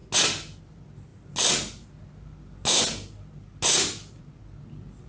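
Aerosol spray can discharging through a thin red straw nozzle in five short hissing bursts, each about half a second long, spaced roughly a second apart, with the last one about four seconds in.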